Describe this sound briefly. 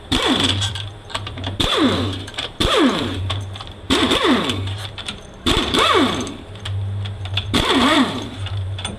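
Handheld pneumatic tool backing out the 7/16 in. valve-body bolts on a 46RE automatic transmission, run in about a dozen short bursts, each whine falling in pitch as the tool spins down.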